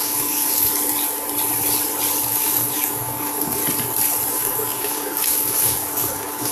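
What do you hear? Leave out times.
Diced onion sizzling in hot olive oil in a nonstick pan: a steady frying hiss, with short scrapes as a silicone spatula stirs and spreads the onion. A faint steady hum runs underneath.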